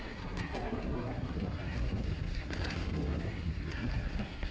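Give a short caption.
Full-suspension mountain bike descending a dirt singletrack at speed: wind buffeting the microphone over a steady rumble of tyres on leaf-strewn hardpack, with frequent knocks and rattles from the bike over roots and bumps.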